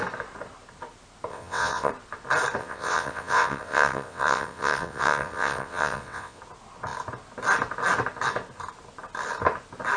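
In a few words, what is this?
ratchet wrench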